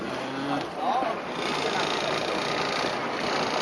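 Motorboat engine and water noise heard from on board, running steadily and growing louder about one and a half seconds in.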